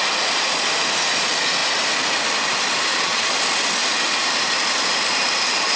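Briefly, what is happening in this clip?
JR Freight EF66 electric locomotive and its long freight train approaching.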